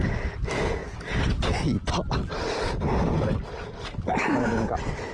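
Heavy panting and strained grunts of an angler cranking a big conventional reel against a heavy fish, the exertion of a standing fight with a grouper of over 20 kg.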